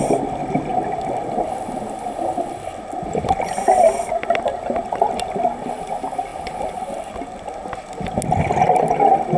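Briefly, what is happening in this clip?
Scuba regulator breathing heard through an underwater camera housing.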